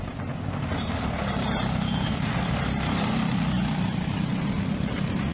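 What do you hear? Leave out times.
A pack of Briggs & Stratton LO206 single-cylinder four-stroke racing karts running past on track.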